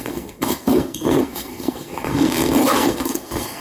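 Zipper of a fabric hockey-mask bag being pulled open in a few irregular rasping strokes, the longest near the end, with some rustling of the bag.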